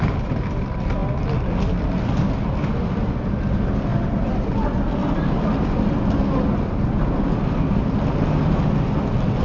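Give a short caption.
Busy city street ambience: a steady mix of traffic and crowd chatter.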